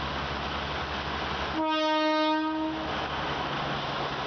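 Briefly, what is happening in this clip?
Passenger train moving slowly past at close range, with a steady rumble and a low engine hum.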